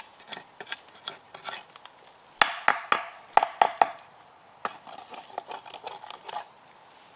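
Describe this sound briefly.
Chopping blows into wood: quick runs of five or six strikes, with single, more widely spaced strikes between them.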